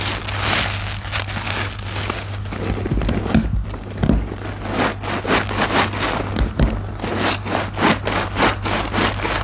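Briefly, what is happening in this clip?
A soap-soaked IKEA nylon mesh loofah squeezed and kneaded by hand in a tub of foamy water: repeated wet squelches over the crackle and fizz of popping suds.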